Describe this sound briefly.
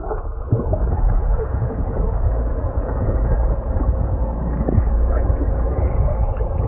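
Pool water heard through a submerged action camera: a muffled low rumble and gurgling with the highs cut off, broken by short faint knocks and clicks.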